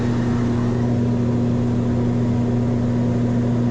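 Twin Pratt & Whitney turboprop engines and propellers of a Cessna Conquest I in cruise, humming steadily inside the cabin. The drone is unchanging, with a strong low tone and a second, higher tone above it.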